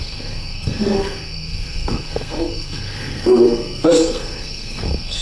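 Crickets chirring steadily in a constant high trill, with a few faint murmured words from people nearby.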